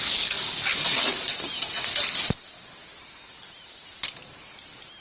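Small metal clicks of pliers working a hook and lure free from a halibut's mouth, over wind hiss. About two seconds in there is a sharp click, after which the hiss stops abruptly and only one more click follows.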